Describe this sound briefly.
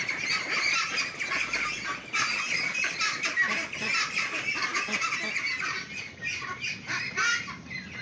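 A large flock of 29-day-old hybrid ducks calling all together in a constant, overlapping chatter.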